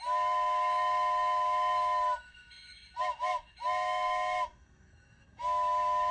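Steam train whistle blowing a steady chord in a pattern of blasts: a brief toot at the start, a long blast of about two seconds, two quick toots, a shorter blast, then another long blast near the end.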